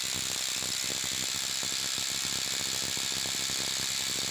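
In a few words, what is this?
hammer drill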